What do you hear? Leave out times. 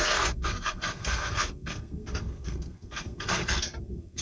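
Irregular rustling and scraping from a hand pressing and rubbing a strip of LED lights against a painted wall, in short uneven strokes.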